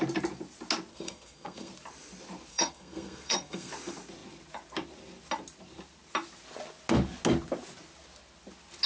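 Four-jaw lathe chuck being tightened with its T-handle key onto a wooden blank: scattered metallic clicks, scrapes and light knocks, with two louder knocks near the end.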